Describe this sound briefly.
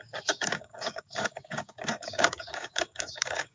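Light, irregular metal clicks of a hand nut driver turning the bolts of a stainless bag bracket under a scooter seat.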